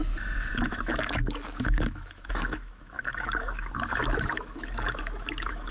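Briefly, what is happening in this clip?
Seawater sloshing and splashing around a GoPro camera in its waterproof housing at the surface, with irregular gurgles and small pops as it bobs in and out of the water.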